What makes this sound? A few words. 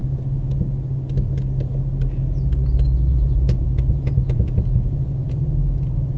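hand tool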